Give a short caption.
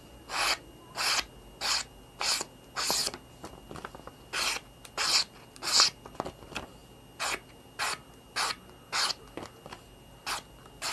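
A freshly resharpened convex-ground Nessmuk Nordhunter knife in CPR steel slicing thin strips from thick glossy paper.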